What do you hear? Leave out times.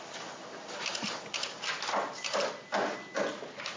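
Courtroom room tone with faint indistinct murmured voices and scattered light clicks and rustles.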